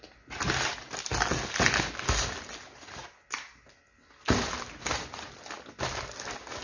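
Crinkling and rustling of a yellow paper sandwich wrapper being handled, in irregular bursts with a short lull about halfway through.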